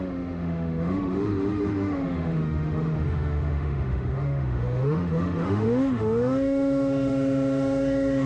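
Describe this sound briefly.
Lynx Boondocker snowmobile's two-stroke 850 E-TEC engine revving up and down again and again as it is ridden through deep snow.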